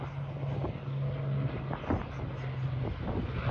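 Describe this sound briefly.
Avro Lancaster bomber's four Rolls-Royce Merlin engines running as it flies over: a steady low drone, with gusts of wind rumbling on the microphone.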